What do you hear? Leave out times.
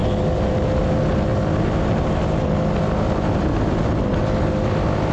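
196 cc single-cylinder four-stroke go-kart engine with a 26 mm carburettor, running hard on a top-speed run. Its pitch climbs slowly and holds high.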